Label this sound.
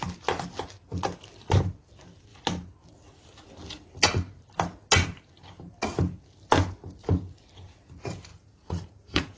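spoon and bowl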